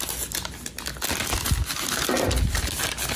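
Clear plastic wrapper on a card crinkling as hands handle it and tear it open, a string of irregular crackles.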